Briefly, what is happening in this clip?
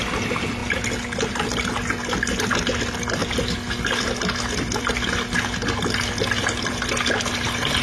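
Water and Bitu-Ox 400 asphalt remover pouring in a steady stream from plastic bottles into a shallow plastic tub of tar.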